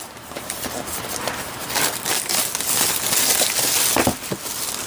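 Plastic shrink wrap crinkling and tearing as it is stripped off a cardboard box of hockey cards, with the box being handled, and a sharp click near the end.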